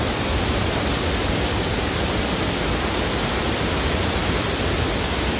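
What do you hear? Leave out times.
Steady rush of river rapids: fast water pouring over rock.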